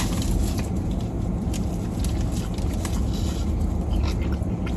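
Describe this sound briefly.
A man biting and chewing an Italian beef sandwich.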